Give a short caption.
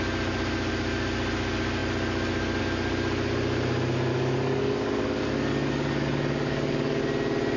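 2020 Ford Shelby GT500's supercharged 5.2-litre V8 running on a chassis dyno, its pitch climbing slowly as the revs rise.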